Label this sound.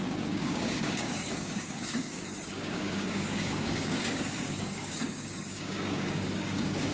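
packing machine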